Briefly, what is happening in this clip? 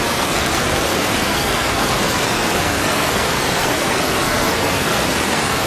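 Loud, steady hiss of static from an analog FPV video receiver in a Fat Shark Dominator2 headset with no signal: the link from the plane's video transmitter is lost, so only receiver noise is recorded.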